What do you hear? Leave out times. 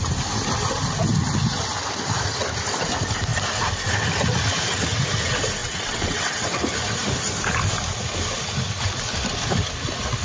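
Hand-pushed four-row onion seeder rolling along a soil bed, its roller and seed units rattling as it is pushed, over a steady low rumble.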